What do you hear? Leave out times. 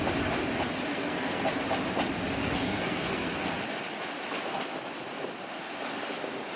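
Colas Rail Freight Class 56 diesel locomotive and its tank wagons passing close by on jointed track and pointwork.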